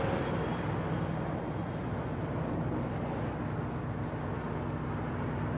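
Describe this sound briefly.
Outdoor traffic noise: a steady drone of passing vehicles.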